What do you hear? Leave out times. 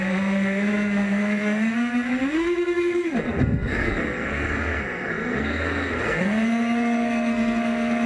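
FPV quadcopter's electric motors and propellers whining, the pitch rising and falling with the throttle.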